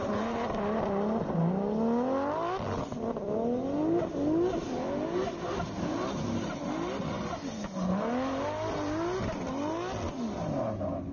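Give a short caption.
Nissan Silvia S14 drift car's engine revving hard.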